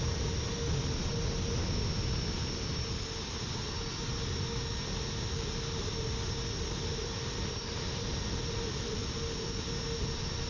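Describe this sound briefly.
Electric ducted fan of an RC boat running flat out with a steady high whine.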